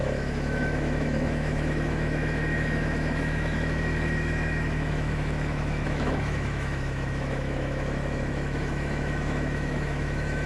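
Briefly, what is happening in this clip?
ATV engine running at a steady pace while the ATV is ridden along a dirt trail, holding an even drone.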